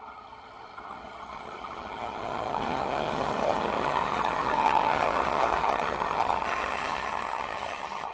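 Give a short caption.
An electric locomotive and its short rake of coaches pass at high speed.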